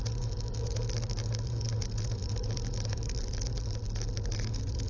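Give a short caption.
Steady low rumble of riding on the road, unchanging throughout.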